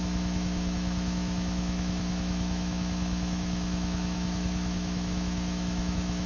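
Steady electrical mains hum with a layer of hiss and nothing else: the empty soundtrack of a silent home movie.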